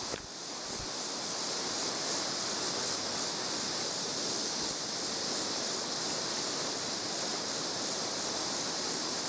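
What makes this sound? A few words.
rushing water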